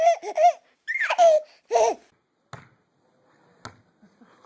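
A young child giggling in several short bursts, then three short thumps about a second apart as a ball is bounced and played with.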